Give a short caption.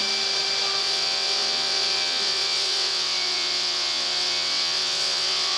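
Vacuum cleaner (hoover) running steadily, its hose sucking with a constant hum and a high hiss.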